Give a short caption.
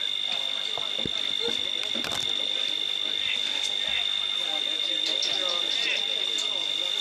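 Players' voices call across a football pitch over a steady high-pitched whine.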